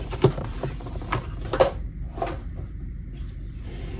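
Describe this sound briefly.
K-pop album packaging (a cardboard album box and plastic-sleeved albums) being handled and set down on a wooden table: a series of sharp taps and knocks.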